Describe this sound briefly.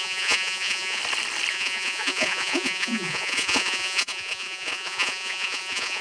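Chicken pieces deep-frying in hot oil: a steady, dense sizzle and crackle of bubbling oil.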